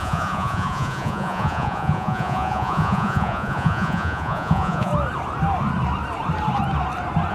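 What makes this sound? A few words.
siren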